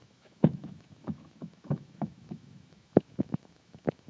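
Footsteps crunching over dry grass and leaves, a step about every third of a second. About three seconds in come a few sharper clicks as the rear door of a 2012 Hyundai Equus is unlatched and swung open.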